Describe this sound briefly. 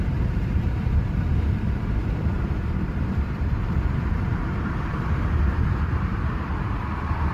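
Ford Mustang GT's V8 exhaust running hard under acceleration and revving, heard from a car close behind and alongside.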